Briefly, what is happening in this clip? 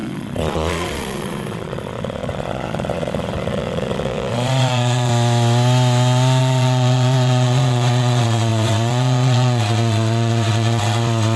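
Ported Homelite Super XL Auto two-stroke chainsaw held at full throttle through two long cuts in a firewood block. Each cut ends with the revs falling back to idle.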